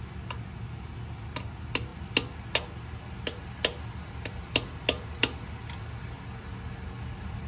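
About a dozen light, sharp metal-on-metal taps, irregularly spaced over five seconds: a hammer tapping a socket to start a new pilot bearing into the crankshaft. A steady low hum runs underneath.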